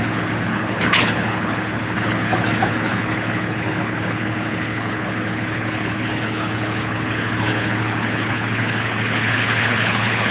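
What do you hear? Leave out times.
A steady low engine hum runs throughout, typical of a concrete mixer's or generator's motor on a building site.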